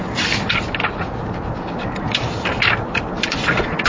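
Paper pages of a car owner's manual being leafed through and handled: a run of short, crisp rustles and flicks at irregular intervals.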